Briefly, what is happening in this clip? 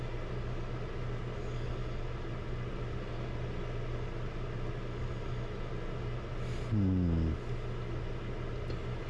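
Steady low hum and rumble of running machinery.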